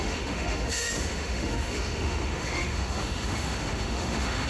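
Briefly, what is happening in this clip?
Freight train's open-top hopper cars rolling past at close range: a steady low rumble of steel wheels on rail, with brief wheel squeals now and then.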